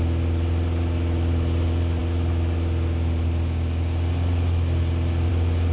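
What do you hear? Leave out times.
Van's RV light aircraft's piston engine and propeller heard from inside the cockpit.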